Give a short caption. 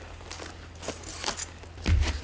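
Dry palm-leaf strips rustling and crackling as hands braid and handle a woven palm-leaf band.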